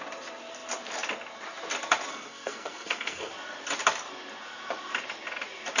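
Heavy punching bag's hanging chain and hook clinking and creaking as the bag swings, in irregular clicks about a second apart.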